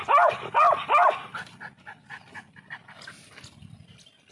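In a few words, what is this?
dog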